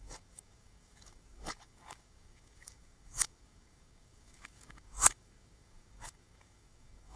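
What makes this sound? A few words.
slime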